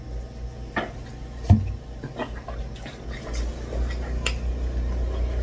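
Close-up eating sounds: finger licking and mouth noises with scattered small clicks, and one dull knock a little under two seconds in, over a low steady hum.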